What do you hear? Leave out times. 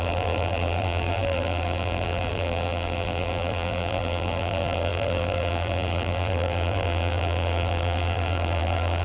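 Truck running at constant speed on a chassis dynamometer, its engine and long multi-section driveshaft turning steadily: an unchanging deep hum with a steady mechanical whir above it.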